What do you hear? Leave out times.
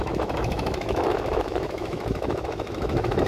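Wind buffeting the microphone on a ship's deck at sea: an uneven rumble with gusts coming and going.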